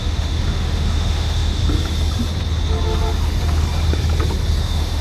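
A machine drone running steadily, a constant low hum with a thin steady high whine over it.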